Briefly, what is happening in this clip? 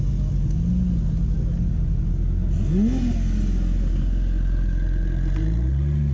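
Porsche 911 flat-six engines running low as the cars pull away slowly.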